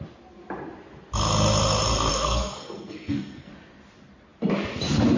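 Old hit-and-miss engine being turned over by hand to start it: a harsh, rasping rush lasting about a second and a half, and near the end a rougher, uneven rasping that builds.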